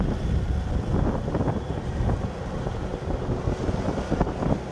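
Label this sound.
skid steer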